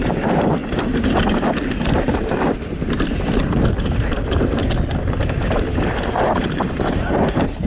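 Mountain bike descending a dirt downhill trail: tyres running over dirt and rocks, with a constant clatter of short knocks and rattles from the bike over rough ground, and wind buffeting the microphone.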